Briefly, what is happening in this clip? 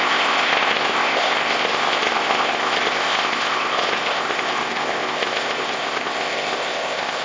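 Airbus A320's jet engines running on final approach, a steady, even rushing noise that holds without change.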